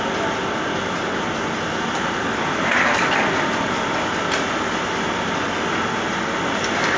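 Bedding-production-line machinery running steadily, its rollers and slatted conveyor carrying a sheet of batting. A brief louder noise comes about two and a half seconds in, with a few faint clicks.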